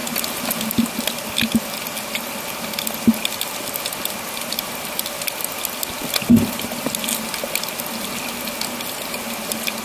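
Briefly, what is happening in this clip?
Underwater reef ambience: a steady crackle of fine, fast clicks, the snapping-shrimp crackle of a tropical reef.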